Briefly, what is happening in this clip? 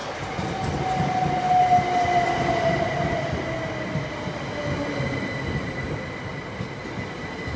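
Southern Class 377 Electrostar electric train running into the platform and slowing.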